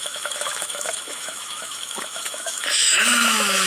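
A small child sipping water from a metal mug, with faint small slurping ticks, then about three seconds in a breathy voiced 'aah' lasting just over a second.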